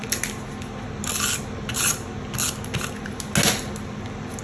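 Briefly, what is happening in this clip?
Hands handling paper and chipboard craft pieces on a table, a bow and clip being fitted to a frame: short scraping rustles and small clicks.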